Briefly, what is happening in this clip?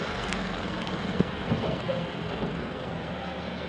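A steady low mechanical hum, like an engine running, over a constant noisy background.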